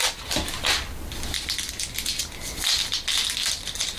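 Paper wrapping crinkling and crackling as it is peeled off a small shampoo-conditioner bar, in quick, irregular crackles and rustles.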